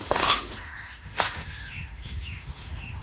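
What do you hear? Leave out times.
Plastic bag rustling and a bicycle wheel knocking as they are set down on dry leaf-strewn ground.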